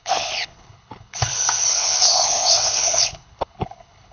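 Electric precision screwdriver driving a small screw into a camera's metal top plate. It whines in a short burst near the start, then runs for about two seconds with its pitch wavering, and stops.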